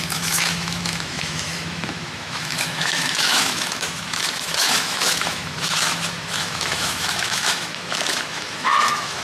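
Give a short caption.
Newspaper wrapping crumpling and crinkling as it is cut open and pulled off a plant, in dense, irregular crackles.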